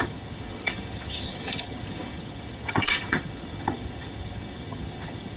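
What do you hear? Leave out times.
A few small, sharp clicks against near quiet.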